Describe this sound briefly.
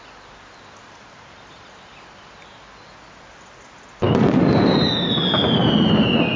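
Fireworks going off.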